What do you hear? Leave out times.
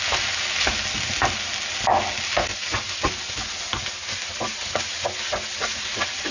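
Potato filling with green onion and coriander sizzling as it fries in a pan. A wooden spatula scrapes and taps against the pan as it is stirred.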